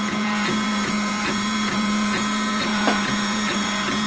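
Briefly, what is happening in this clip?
3D printer printing, its stepper motors giving a steady whine, with the Bulldog extruder feeding rubber filament through a bowden tube.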